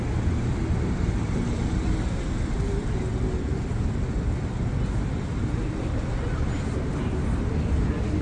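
City street ambience: a steady low rumble of traffic with no distinct events.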